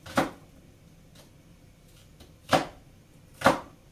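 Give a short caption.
Kitchen knife cutting onions on a plastic cutting board.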